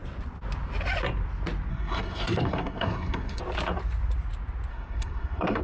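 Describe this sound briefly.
Metal ratchet buckle of a wheel tie-down strap being worked by hand: scattered bursts of clicks and rattles.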